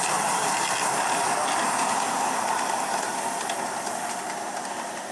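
Ride-on miniature railway locomotive pulling a riding car past and away along the track: a steady hiss that fades as it moves off, with a few light clicks.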